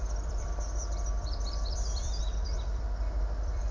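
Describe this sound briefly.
EMD SD90/43MAC diesel locomotives approaching with a steady low engine rumble.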